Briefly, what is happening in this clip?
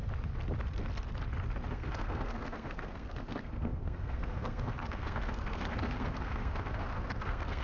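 Wind noise on the microphone of a camera carried on a mountain bike ride, mixed with the bike rattling over rough trail: a loud, steady rush full of small knocks.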